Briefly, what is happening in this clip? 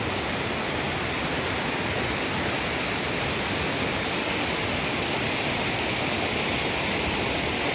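Steady rush of flowing river water, an even hiss-like roar with no breaks.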